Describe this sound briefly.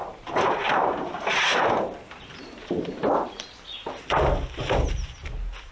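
Flat sheets being handled and laid onto a tarpaulin-covered dugout roof: a run of short rustling scrapes and knocks.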